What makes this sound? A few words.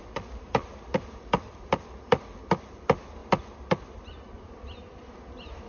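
bee package box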